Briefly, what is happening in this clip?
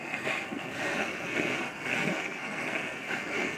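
Gas torch flame roaring steadily as it melts gold.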